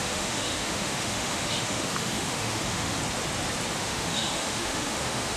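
Steady, even hiss of outdoor background noise, with a few faint, short, high chirps scattered through it.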